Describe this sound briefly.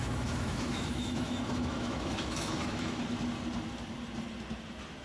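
DB class 295 diesel-hydraulic shunting locomotive passing close with its tank-container wagons: a steady low diesel drone, with wheels clicking over rail joints and faint thin wheel squeals.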